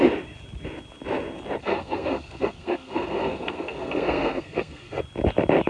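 Rustling and scraping as a long-haired cat's fur brushes and presses against the phone's microphone, in uneven patches. A few sharp handling clicks come near the end.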